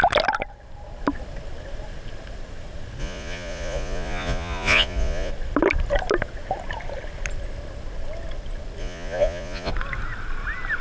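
Seawater sloshing and splashing against a camera held at the surface, with a few sharp splashes and bubbly gurgling as waves wash over it and it dips under.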